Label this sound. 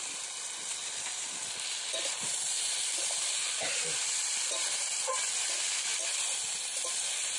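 frying food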